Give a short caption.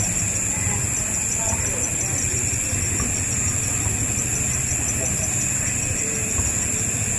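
Night insects calling in chorus: several steady high trills, with one insect's rapid chirping coming in short runs, over a low steady hum.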